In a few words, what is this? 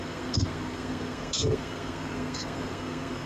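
clicks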